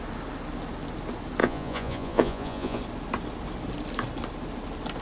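A person eating with chopsticks: faint chewing and biting, with a few sharp clicks, the loudest about one and a half and two seconds in.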